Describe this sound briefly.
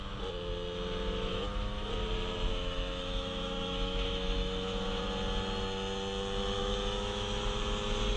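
Small 50cc motorcycle engines running at road speed, their pitch climbing steadily and stepping down at gear changes, over wind noise on the microphone.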